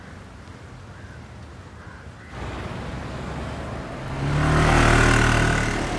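Road traffic: a low hum, then street noise that cuts in suddenly, and a motorcycle engine that grows loud as it passes and starts to fade near the end.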